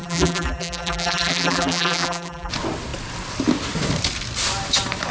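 Crushed ice crunching and rattling as fish are pressed and laid out on a basin of ice. The loudest run of crunching comes about one and a half seconds in, with scattered clicks and knocks around it.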